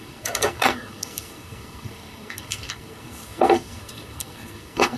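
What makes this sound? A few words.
craft pieces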